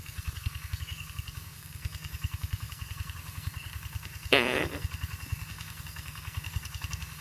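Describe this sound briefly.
Small diesel farm tractor engine chugging steadily under ploughing load, growing louder as it comes closer.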